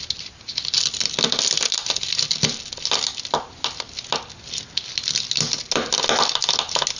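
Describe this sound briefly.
A knife blade cutting and prying through the dry, hollow keratin segments of a rattlesnake rattle.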